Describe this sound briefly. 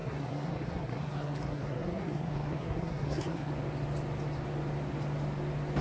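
Steady low mechanical hum of room machinery.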